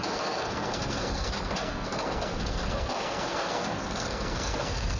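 Heavy logging machines (a wheeled skidder and a tracked limbing machine) running with a steady diesel rumble and a dense crackle of small snaps throughout.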